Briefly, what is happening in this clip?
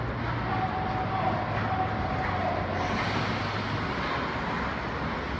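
Ice rink play: skate blades scraping across the ice over a steady low hum.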